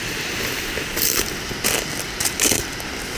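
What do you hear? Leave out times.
A few short, irregular crunches and scrapes on loose rock.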